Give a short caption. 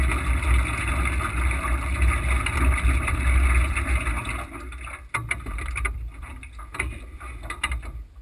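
Wind gusting over the microphone.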